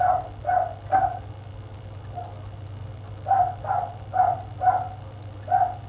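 A dog barking in two bouts: three barks, a pause of about two seconds, then five more, over a steady low hum.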